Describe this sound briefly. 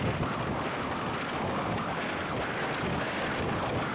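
Custom Coasters International wooden roller coaster train running at speed: a steady rush of wind on the microphone over the rumble of the wheels on the wooden track.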